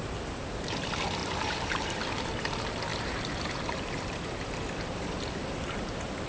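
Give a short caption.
Liquid bee feed pouring from a plastic jug into a hive feeder.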